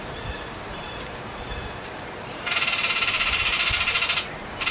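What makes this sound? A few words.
animal call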